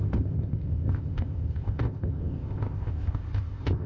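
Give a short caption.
Steady low engine rumble of a vehicle running, with a string of sharp clicks and knocks as a plastic drill case is handled.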